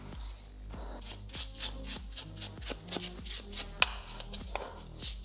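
Gloved hands handling and wiping the metal cylinder housing of a BMW air suspension compressor: a run of small irregular taps and rubbing scrapes, with one sharper click about four seconds in, over a faint low hum.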